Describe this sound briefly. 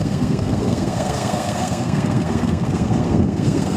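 Small petrol engine of an IKUDZO motor-dog snow tug running steadily while the machine sits bogged in deep snow.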